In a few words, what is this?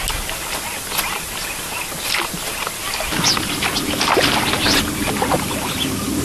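fish splash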